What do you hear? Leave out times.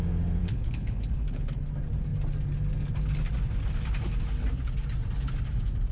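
In-cabin noise of a turbo BMW E30 with no sound deadening or carpet: first coasting in neutral at about 40 mph, with tyre and road drone over the idling engine.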